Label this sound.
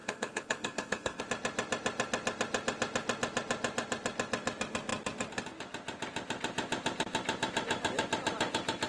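hydraulic breaker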